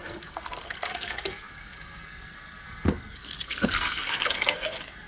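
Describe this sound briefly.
Cooked beans in sauce being scooped out of an enamelware stockpot and dropped into a stoneware bean pot: wet plops and scrapes against the pot.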